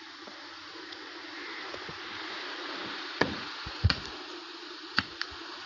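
Meat cleaver chopping meat on a wooden chopping block: about six sharp chops, irregularly spaced and some in quick pairs, starting about three seconds in, over a steady hiss.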